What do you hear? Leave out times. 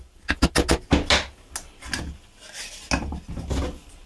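Woodworking bench work: irregular knocks and clicks of wood pieces and hardware being handled.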